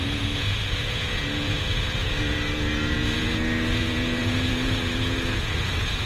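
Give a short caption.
KTM 250 EXC two-stroke enduro motorcycle heard on board, revving hard with the pitch wavering up and down as the throttle is worked.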